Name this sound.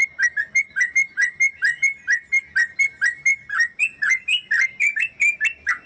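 bulbul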